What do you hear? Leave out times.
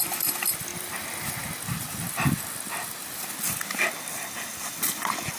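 German Shepherd dog playing in a lawn sprinkler's water jet: scattered short snaps, snuffles and splashes as it bites at the spray.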